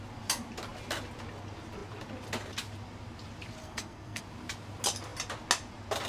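Kitchen clatter of a ceramic soba bowl and stainless steel strainer baskets knocking against the steel noodle boiler and counter: a string of sharp clinks and knocks, coming thicker near the end, over a steady low hum.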